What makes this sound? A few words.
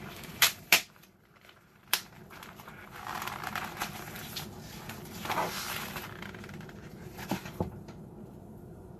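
plastic packaging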